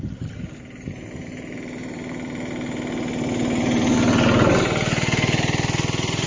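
A motorbike's engine running with a fast steady pulse, growing louder as it draws near and loudest about four seconds in.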